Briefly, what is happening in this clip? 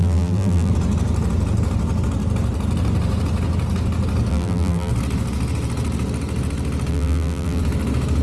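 Monster truck engine running loud and deep.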